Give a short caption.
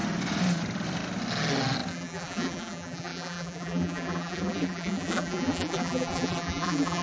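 Tractor's diesel engine running under load while powering a tractor-mounted single-rotor rotary slasher cutting grass and weeds.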